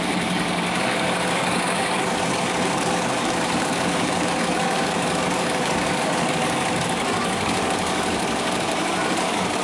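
Multi-needle commercial embroidery machine stitching a baseball cap on its cap frame: a steady, rapid mechanical clatter of the needle head running at speed.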